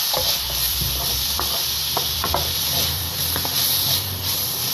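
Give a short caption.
Chopped pak choi and onion sizzling gently over low heat in a frying pan, with a steady hiss, while a wooden spatula stirs them, scraping and clicking against the pan now and then.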